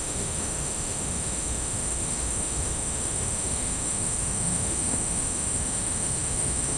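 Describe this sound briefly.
Insects calling in a steady, high-pitched chorus.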